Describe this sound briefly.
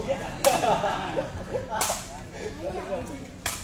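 A sepak takraw ball being kicked back and forth in a rally.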